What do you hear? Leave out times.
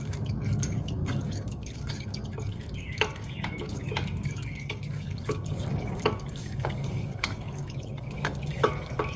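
Hydraulic oil dripping from the tractor's underside into a drain bucket in irregular single drips, with small metal clicks of a wrench on a hose fitting.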